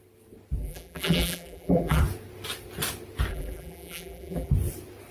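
Wooden rolling pin rolling out soft dough on a board: faint rolling and brushing with several dull knocks, the loudest about one and a half seconds in and near the end.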